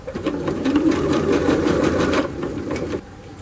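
Janome electric sewing machine stitching a seam at a steady speed, running for about three seconds and then stopping.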